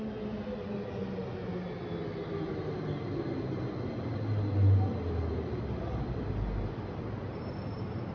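Uijeongbu light-rail train, a rubber-tyred Siemens VAL 208, pulling into the station: its motor whine falls in pitch as it brakes, with a low rumble loudest about four and a half seconds in before it settles to a steady hum.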